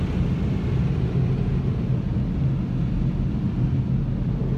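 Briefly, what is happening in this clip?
Mark VII AquaDri car-wash dryer blowers running, a loud steady rush of air with a low rumble, heard from inside the car as the water is blown off the glass.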